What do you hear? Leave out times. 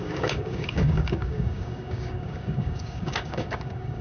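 Inside a JR West 681 series electric motor car pulling away from a station: a low steady rumble with several knocks and clicks.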